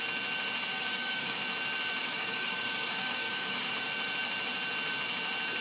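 KitchenAid Professional 5 Plus stand mixer running steadily, its wire whip beating heavy cream in a stainless steel bowl; the motor gives a constant whine.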